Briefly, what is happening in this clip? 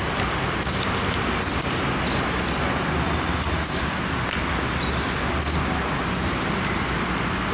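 Outdoor ambience: a steady low hum of distant traffic.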